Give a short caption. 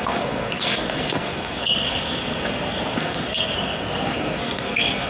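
Tennis play on a hard court.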